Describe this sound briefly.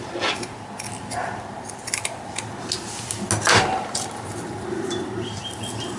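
Scissors snipping through mesh netting: a series of small clicks and snips.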